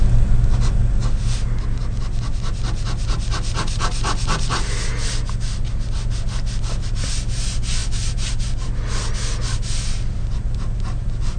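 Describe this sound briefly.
Ballpoint pen hatching on drawing paper.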